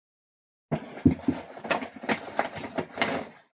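Sheets of paper being handled and rustled on a craft table, with several light taps and clicks, for about three seconds.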